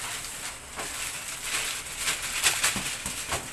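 A thin plastic bag rustling and crinkling in short bursts as it is handled and leafy greens are pulled out of it.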